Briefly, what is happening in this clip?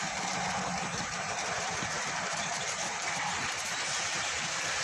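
Model electric train running on the layout track.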